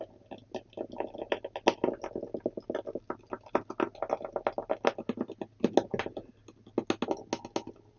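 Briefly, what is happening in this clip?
Small screwdriver turning out tiny Phillips screws from a smartphone's plastic midframe.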